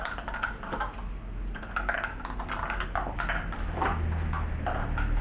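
A plastic cup knocking and clattering on a tiled floor as a beagle puppy carries it in its mouth and plays with it, in a run of irregular light clicks and taps.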